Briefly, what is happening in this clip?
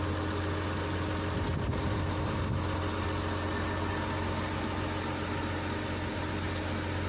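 Case wheel loader's diesel engine idling steadily.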